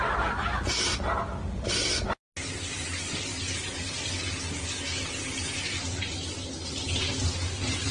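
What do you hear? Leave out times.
Handheld shower head spraying water steadily over a wet cat: an even hiss of running spray.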